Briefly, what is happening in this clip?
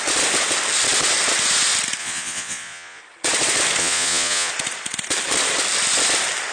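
1.4G consumer aerial fireworks bursting overhead: several waves of loud bursts with dense crackling, each starting sharply.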